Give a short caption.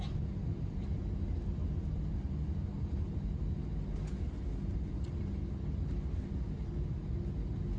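Steady low rumble in the cabin of an Airbus A320 on the ground: its two CFM56-5B engines running at idle and the wheels rolling, with a faint steady hum and a few faint clicks.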